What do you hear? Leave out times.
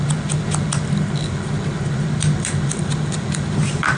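Scissors snipping small pieces of paper.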